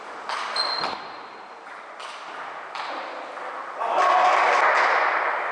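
Celluloid-type table tennis ball clicking off the bats and table in a rally, a handful of sharp ticks echoing in a large hall. About three and a half seconds in comes a louder burst of noise that fades over a couple of seconds.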